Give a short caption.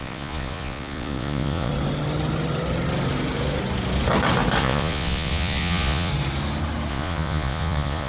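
Several sports-car engines in turn, idling and accelerating away hard.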